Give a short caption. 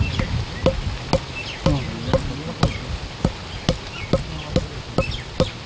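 Long wooden pestle pounding pieces of fresh coconut in a stone mortar.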